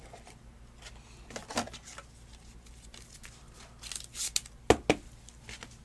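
Trading cards being handled on a tabletop: soft rustling and shuffling, with two sharp clicks close together about five seconds in, over a steady low hum.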